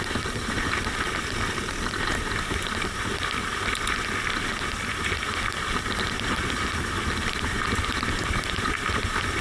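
Mountain bike rolling over a dirt and gravel trail: tyre noise with scattered sharp clicks and rattles from stones and the bike, over a steady wind rumble on the microphone.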